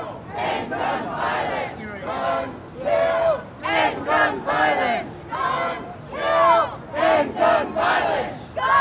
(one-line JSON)
{"title": "Times Square, New York, NY, USA - GAYS Against GUNS Protest March", "date": "2022-05-26 18:12:00", "description": "People with the organization GAYS Against GUNS chant \"Guns Kill...End Gun Violence\" as they march to Father Duffy Square in Times Square to protest gun violence in the United States. Cloudy ~70 degrees F. Tascam Portacapture X8, X-Y internal mics, Gutmann windscreen, handheld. Normalized to -23 LUFS using DaVinci Resolve Fairlight.", "latitude": "40.76", "longitude": "-73.99", "altitude": "33", "timezone": "America/New_York"}